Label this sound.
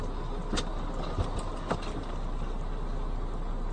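car engine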